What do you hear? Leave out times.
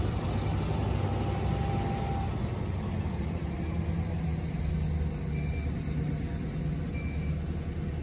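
Union Pacific diesel locomotive engines running with a deep, steady rumble as the locomotives move slowly past and away, the sound slowly fading.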